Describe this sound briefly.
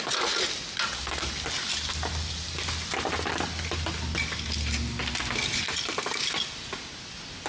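Split wooden kindling sticks being laid by hand over a small fire in a metal fire stand: scattered light wooden knocks and clatter, with a few sharper clicks.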